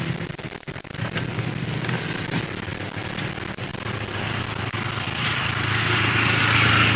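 A motorcycle engine running steadily, growing louder over the last few seconds.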